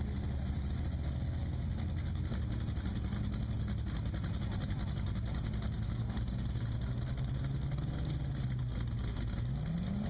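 Competition rock buggy's engine running at low revs as it crawls up a rocky ledge, its pitch rising slightly near the end.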